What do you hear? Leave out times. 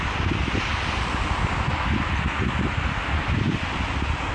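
Car interior driving noise: a low engine hum that shifts in pitch under steady tyre and road hiss.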